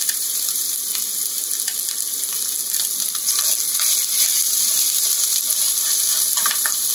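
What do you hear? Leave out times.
Ginger-garlic paste, green chillies and whole spices (cumin seeds, cloves, bay leaf) sizzling steadily in hot oil in a stainless steel pan. A metal spatula stirs and scrapes the pan now and then.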